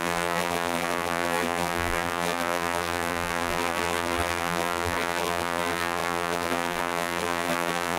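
Recorded river rapids as a quiet backing track: water rushing steadily over rocks, an even wash of noise that does not change.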